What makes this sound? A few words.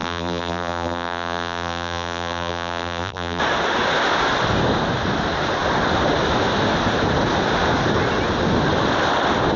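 ocean waves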